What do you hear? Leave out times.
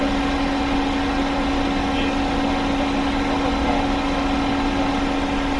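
Steady mechanical hum: one strong unwavering tone with fainter tones above it and a low rumble underneath, running without change.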